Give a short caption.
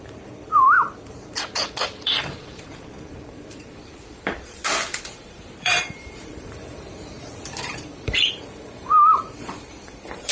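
Irregular clicks, knocks and clatter from a budgie cage and its food dish being handled.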